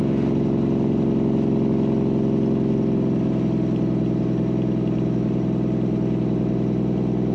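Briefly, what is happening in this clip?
Semi truck's diesel engine running steadily under way.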